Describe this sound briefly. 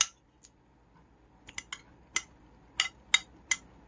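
Metal spoon clicking and scraping against a bowl while eating.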